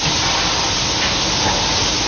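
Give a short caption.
Pneumatic paint spray gun hissing steadily as clear coat is sprayed onto a car body.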